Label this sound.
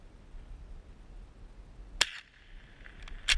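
rifle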